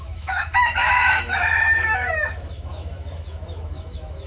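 A rooster crows once, a loud call of about two seconds that falls in pitch at the end.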